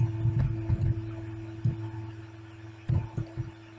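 Typing on a computer keyboard: separate keystroke clicks at an uneven pace, the loudest about three seconds in, over a steady low hum.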